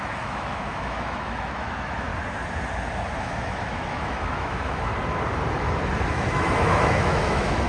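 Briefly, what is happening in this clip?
Jet engines of a Boeing 787 airliner at take-off thrust as it climbs out.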